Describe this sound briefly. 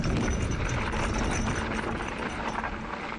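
Single-speed mountain bike rolling fast down a rocky dirt trail: tyres crunching over dirt and stones.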